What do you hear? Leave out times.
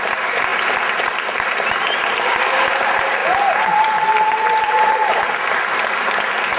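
Concert audience applauding steadily, with a few cheering voices calling out over the clapping.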